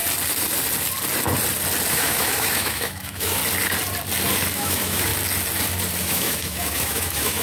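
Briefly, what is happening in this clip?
Thin clear plastic wrapping crinkling and crackling irregularly as it is pulled and torn open around a plastic stacking rack.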